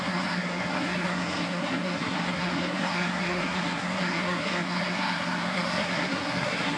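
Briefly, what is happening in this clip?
Engine of a military backhoe loader running steadily while its backhoe arm digs.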